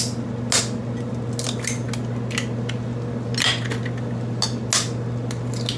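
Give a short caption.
Sharp knocks and clinks of chopsticks, a spoon and eggshells against a stainless steel stockpot and dishes while eggs are cracked and shrimp added, about seven loud strikes spread out.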